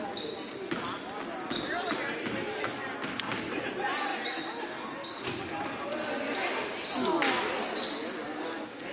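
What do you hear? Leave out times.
A basketball dribbled on a hardwood gym floor, with sneakers squeaking and players and spectators talking and calling out, all echoing in the gym.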